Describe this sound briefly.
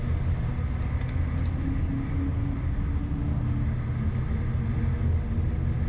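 BMW 530d's straight-six turbodiesel heard from inside the cabin while driven hard, a steady low drone with road and tyre noise, its pitch climbing and falling with the revs.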